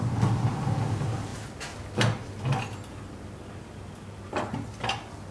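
Restored 1940s Buddy L toy dump truck rolling across a tabletop, its wheels rumbling for about a second and a half. Then come four light knocks as gloved hands handle the truck.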